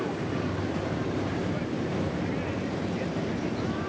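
Engines of a field of hobby stock race cars running together around a dirt oval, a loud, steady, unbroken drone.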